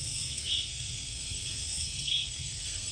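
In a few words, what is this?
insects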